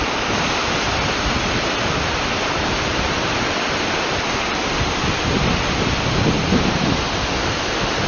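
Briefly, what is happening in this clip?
Brúarfoss waterfall and its cascading river rushing, a steady, full-spectrum water noise, with occasional low rumbling surges.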